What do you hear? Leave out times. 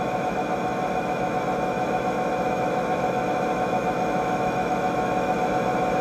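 Airwindows Galactic2 reverb plugin with its Sustain set near full, its tail feeding back on itself into an endless drone of steady ringing tones that slowly swells louder.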